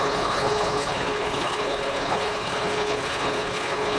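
John Deere 8R 370 tractor's diesel engine idling, a steady hum with a constant tone.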